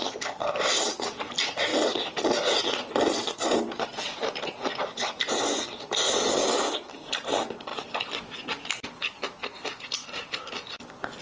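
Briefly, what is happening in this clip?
Close-miked eating of sesame-sauce mala tang noodles.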